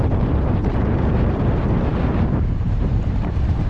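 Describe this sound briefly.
Wind buffeting an action camera's microphone while a mountain bike is ridden at speed: a loud, steady rush with scattered clicks and knocks.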